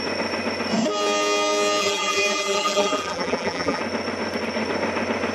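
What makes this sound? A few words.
train horn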